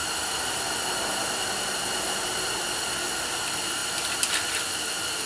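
Steady background hiss and hum with no speech, and two faint small clicks about four seconds in.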